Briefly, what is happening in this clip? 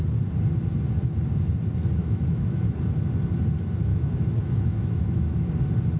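Steady low engine drone, even in level throughout, with a faint steady hum tone above the rumble.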